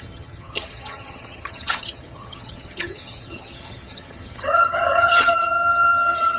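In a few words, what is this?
rooster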